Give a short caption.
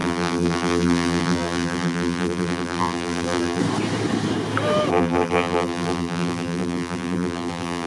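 Lake water rushing and splashing around inflatable towed tubes, over steady wind noise on the microphone, with faint shouts from the riders.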